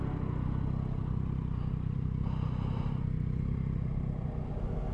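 Yamaha Tracer 9 GT's 890 cc three-cylinder engine running steadily at low road speed, under road and wind noise.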